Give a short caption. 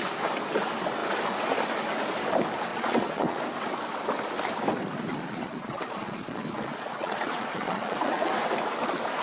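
Water rushing and churning along a log-flume channel, heard from onboard the boat as a steady, even wash of water noise.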